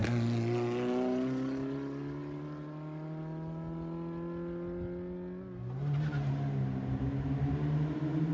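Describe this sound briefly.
Engines of competition cars on a hillclimb run, revving hard with repeated rises in pitch and sudden drops at gear changes. The sound swells and fades several times as the cars pass.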